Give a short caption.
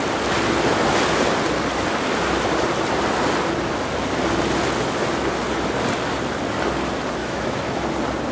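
Center-console boats with outboard engines running fast past through chop: rushing water and spray from the hull.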